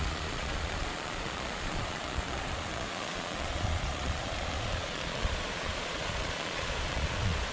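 Steady rushing of a mountain stream and waterfalls in a gorge below, with wind buffeting the microphone in uneven low gusts.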